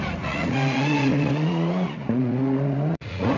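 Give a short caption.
Rally car engines revving hard as the cars come through a junction, the pitch climbing and dropping back at gear changes.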